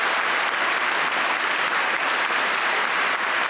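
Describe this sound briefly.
Audience applauding steadily: a sustained wash of many hands clapping at an even level throughout.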